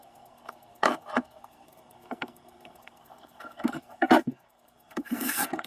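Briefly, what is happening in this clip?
Metal shelf brackets and screws being handled and fitted against a wooden barn door: scattered clicks, knocks, scrapes and short metallic rattles, with a faint steady hum underneath.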